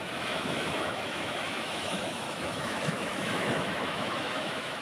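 Small waves breaking and washing up a sandy beach: a steady rushing noise that swells about half a second in and eases near the end.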